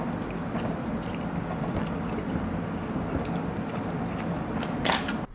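A person chewing a large mouthful of burger close to the microphone: small wet mouth clicks and smacks over a steady background hiss, with a louder cluster of smacks near the end before the sound cuts off suddenly.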